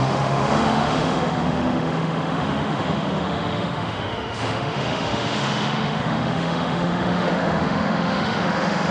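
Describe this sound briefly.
Scania diesel truck tractor unit pulling away and accelerating through the gears, the engine note rising and dropping back with each shift several times.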